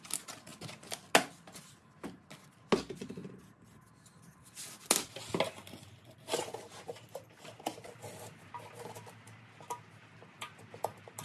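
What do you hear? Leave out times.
Cardboard template, ruler and hand tools being handled at a workbench and under a vehicle: irregular sharp taps, clicks and short scraping rubs.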